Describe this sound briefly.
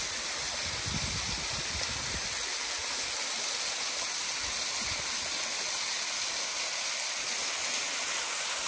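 Small waterfall, thin streams of water falling down a rock face and splashing into a pool: a steady hiss of falling water.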